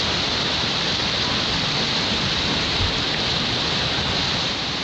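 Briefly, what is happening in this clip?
Whitewater rushing steadily through a rapid in an artificial whitewater course channel.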